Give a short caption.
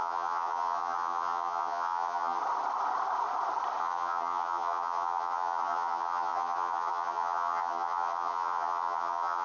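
Steady rush of water spilling over a concrete check dam into the pool below, an even wash of water noise without any change.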